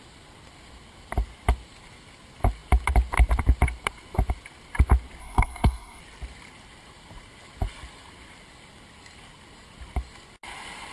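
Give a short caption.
Kayak paddling on a river: irregular paddle splashes and knocks.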